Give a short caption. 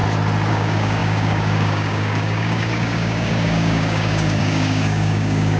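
1958 Cockshutt 540's four-cylinder flathead engine running at a steady pitch, heard up close from the driver's seat near its exhaust stack.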